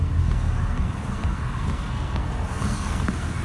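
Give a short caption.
Steady low diesel engine rumble of a moving 4-ton truck with tyre and road noise, heard from its cab.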